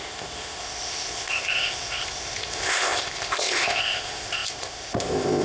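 Backpacking canister stove, an MSR Pocket Rocket, being lit: a short rush of gas about two and a half seconds in, two sharp clicks, then the burner catches a little after four and a half seconds in and runs with a steady burning noise.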